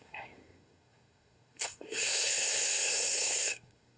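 A short click, then a man's breath of about a second and a half close to the microphone.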